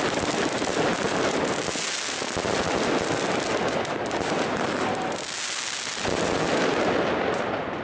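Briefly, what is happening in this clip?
Piromax PXB3907 Kinetic 100-shot fireworks cake firing.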